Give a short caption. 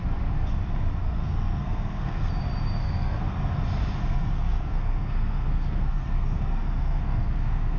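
London bus engine running and idling in slow traffic, a steady low rumble heard from inside the bus.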